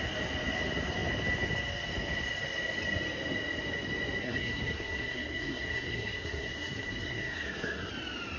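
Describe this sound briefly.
LIRR M7 electric multiple-unit train pulling slowly into a station: wheels rumbling on the rails with knocks over the joints.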